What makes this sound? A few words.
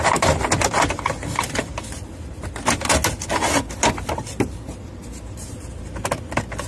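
screwdriver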